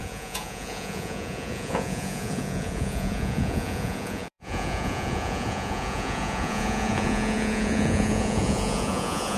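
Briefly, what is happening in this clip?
JCB 145 tracked excavator's diesel engine running with its hydraulics working as the boom lowers and positions a bucket.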